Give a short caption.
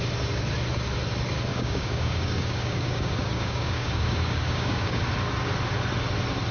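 Engine idling steadily, a constant low hum.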